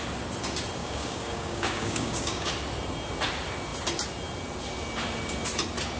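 Cylinder printing press running: a steady mechanical rattle with several sharp clacks at irregular intervals.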